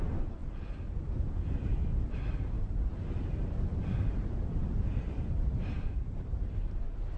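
Strong wind buffeting the microphone with a steady low rumble. Faint footsteps crunch on a stony, shaly path about once a second.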